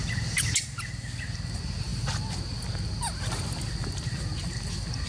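Outdoor ambience: a steady high-pitched insect drone over a low rumble, with two sharp clicks about half a second in.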